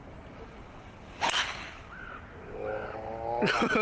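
A golf driver strikes a ball off the tee with one sharp crack about one and a half seconds in. A drawn-out voice rises soon after, and people talk near the end.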